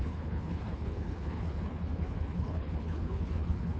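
Steady low rumble of a passing riverboat's diesel engine, mixed with the general hum of the river and city.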